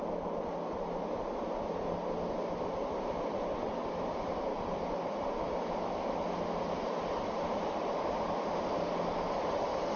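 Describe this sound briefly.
200 Series Shinkansen train running at high speed: a steady, loud rumble and rush of noise with a low hum underneath.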